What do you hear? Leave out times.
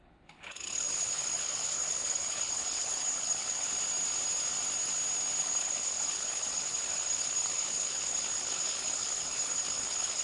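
SDS Max rotary hammer drill with a cross-head masonry bit boring into brick.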